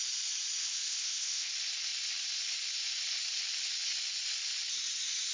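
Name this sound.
pressure cooker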